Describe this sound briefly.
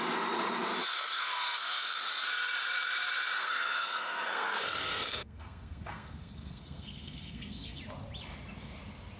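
Handheld circular saw cutting wooden boards.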